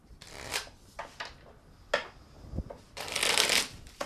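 A tarot deck being shuffled by hand: soft rustling with a few sharp card snaps, then a longer, louder burst of shuffling near the end.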